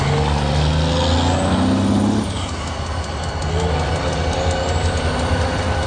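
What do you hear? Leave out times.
Diesel locomotive engine running as the unit moves slowly.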